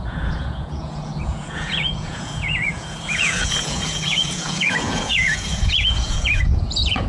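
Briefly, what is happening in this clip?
A small bird chirping over and over.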